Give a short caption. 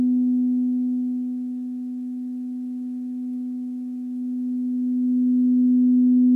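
Unboxed loudspeaker driver, acting as a dipole, playing a steady low pure tone as it is turned.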